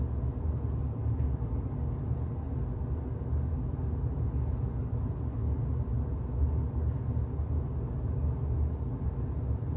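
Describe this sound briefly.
Steady low room hum, with a few light clicks and knocks from handling a paintbrush and paint jars.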